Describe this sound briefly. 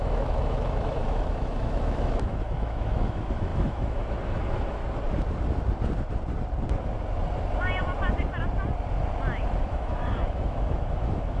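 Motorcycle on the move at around 68 km/h: a steady rush of wind and road noise over the engine's low drone, with wind buffeting the helmet-mounted microphone.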